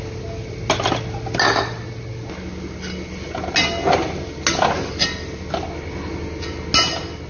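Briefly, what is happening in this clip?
Metal spoons clinking and scraping against a kadai as upma is stirred and scooped out onto plates: about a dozen sharp, separate clinks over a steady low hum.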